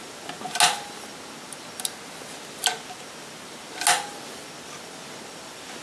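Singer 241-12 industrial sewing machine being cycled by hand to pick up the bobbin thread: three sharp metallic clicks from its mechanism, spread over a few seconds, the first and last loudest, with a couple of faint ticks between.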